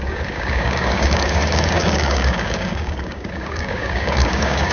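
A toy remote-control monster truck driving over concrete: its small electric motor whining steadily and its plastic body and wheels rattling. A sharp knock right at the end.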